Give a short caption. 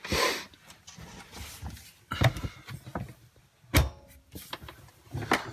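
A wooden camper cupboard door being handled and shut.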